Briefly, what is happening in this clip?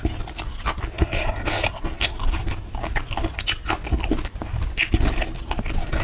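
Close-miked chewing and wet mouth smacks of someone eating nasi padang (rice with grilled fish and offal curry) by hand, with many sharp clicks.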